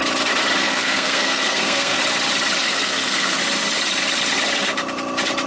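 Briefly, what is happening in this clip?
A turning tool cutting a spinning ash bowl on a Powermatic wood lathe: a loud, steady hiss of shavings coming off.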